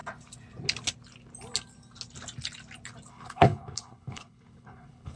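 Wet chewing and mouth sounds of someone eating spicy sauced pig's trotters, with scattered light clicks and a short hum about three and a half seconds in.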